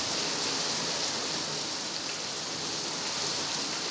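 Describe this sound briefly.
Heavy rain pouring steadily and splashing on hard ground, an even, unbroken downpour.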